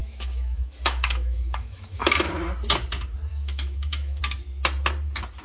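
Carbon fiber engine cowl panel being handled and pressed into place in an engine bay: a run of light clicks and knocks, with a longer scraping rub about two seconds in, over a steady low hum.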